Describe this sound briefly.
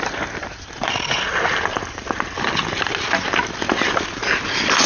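Hockey sticks and a puck clacking and tapping on pond ice.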